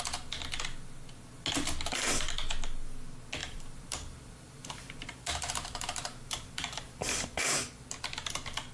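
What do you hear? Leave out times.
Typing on a computer keyboard.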